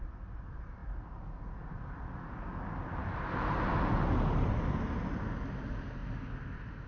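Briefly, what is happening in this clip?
A car passing by.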